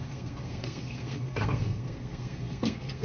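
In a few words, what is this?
boat engine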